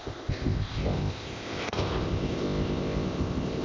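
Ocean surf washing onto the beach, with wind rumbling on the microphone. The rush is steady apart from a momentary dropout about halfway through.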